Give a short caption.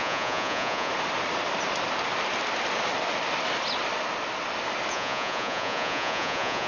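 Steady outdoor background hiss, with a few faint light ticks.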